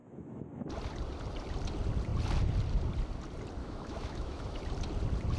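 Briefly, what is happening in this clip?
Wind and sea rushing past a fast-moving boat.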